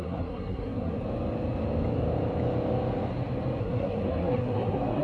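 Steady rumble of engine and road noise heard from inside a moving car's cabin.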